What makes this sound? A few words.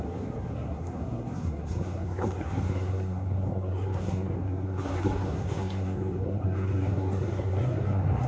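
motorboat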